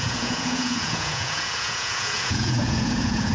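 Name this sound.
motorcycle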